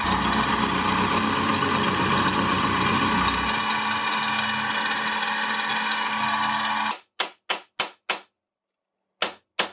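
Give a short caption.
Drill press running as a twist bit drills out a rivet in a brass bottle corker's hinge, a steady motor and cutting noise whose low end wavers with the feed pressure. It cuts off abruptly.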